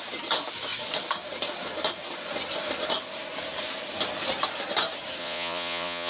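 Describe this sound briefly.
Fried rice sizzling in a hot wok over a gas burner while a metal ladle scrapes and knocks against the wok, giving repeated sharp clacks over a steady hiss, with a faint steady hum underneath.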